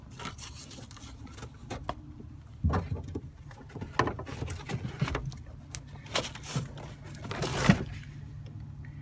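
Car floor carpet and its jute underlay being pulled up and folded back by hand, rustling and scraping in several bursts, loudest near the end, over a steady low hum.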